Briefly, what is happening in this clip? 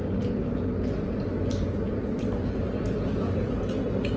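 Steady low hum of room background noise, with a few soft clicks and mouth sounds from people eating roti by hand.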